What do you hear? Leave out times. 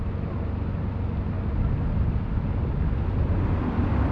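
A single-deck bus drives past close by.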